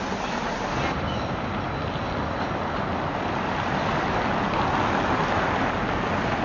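Street traffic noise: a steady rushing that grows slowly louder.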